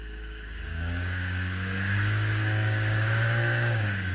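Baotian scooter engine idling, then revving up about half a second in, held at higher revs for a couple of seconds, and dropping back to idle shortly before the end: a test run on a newly fitted variator belt.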